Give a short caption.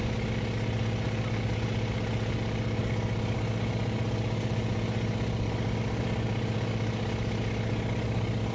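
Float plane's engine and propeller running steadily in flight: a loud, even drone that holds one pitch, with no change in power.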